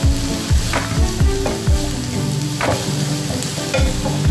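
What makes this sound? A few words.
frying onions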